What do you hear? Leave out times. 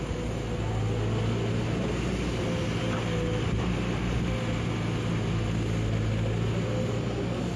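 Kobelco SK200 hydraulic excavator's diesel engine and hydraulics running under load as it digs and lifts earth.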